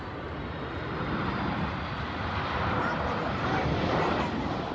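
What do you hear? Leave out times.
Boeing 767-300 jet airliner on final approach passing low overhead, its engine noise a steady rush that slowly grows louder.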